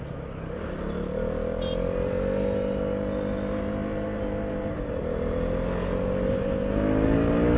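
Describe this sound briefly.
Motorcycle engine under way.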